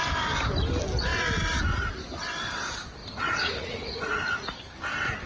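A bird giving a series of about six faint, harsh calls, one every second or so.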